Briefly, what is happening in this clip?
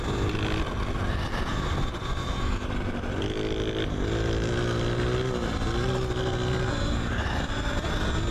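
Electric dirt bike motor whining, its pitch rising and falling with the throttle as the bike is ridden hard. A steady rush of noise runs under it.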